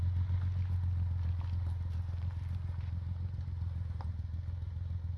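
Jaguar XKSS replica's engine running at low, steady revs as the car pulls slowly away, with a few light clicks over the engine note.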